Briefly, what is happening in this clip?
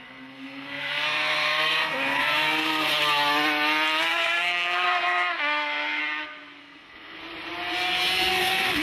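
Yamaha RD500's four-cylinder two-stroke engine revving hard as the bike is ridden at speed, its pitch climbing and dropping through gear changes over several short passes.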